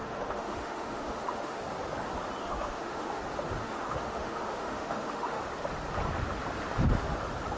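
Wind on an outdoor microphone: a steady rushing hiss, with one strong low gust buffeting the microphone about six and a half seconds in.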